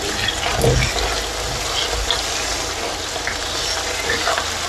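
Lamb pieces sizzling softly as they sauté in a nonstick frying pan, with wooden spatulas stirring and turning them and a couple of light taps against the pan.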